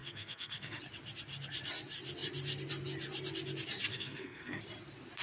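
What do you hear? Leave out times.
Coloured pencil shading on paper: the lead scratches and rubs steadily against the sheet as colour is layered to hide the pencil streaks.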